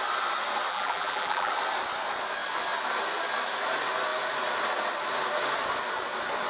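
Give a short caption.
Dolmar electric chainsaw running steadily while cutting into a log, its pitch wavering slightly as the chain bites into the wood.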